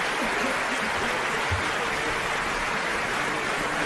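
Theatre audience applauding steadily, an even clatter of many hands.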